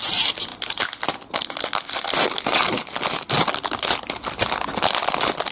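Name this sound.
foil wrapper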